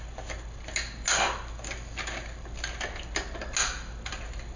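Small plastic clicks and rattles of a Hess toy truck being handled as its batteries are fiddled with, with two sharper clicks about one and a half and three and a half seconds in.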